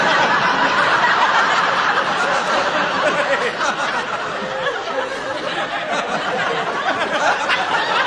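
Studio audience laughing loudly, breaking out suddenly and lasting about nine seconds, with the two men on stage laughing along.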